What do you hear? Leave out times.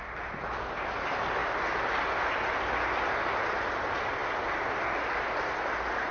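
Audience applauding in a large, echoing cathedral after an organ piece.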